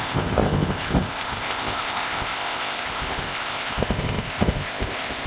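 Surf from a typhoon swell breaking and washing up the beach as a steady hiss, with wind buffeting the microphone in irregular low gusts.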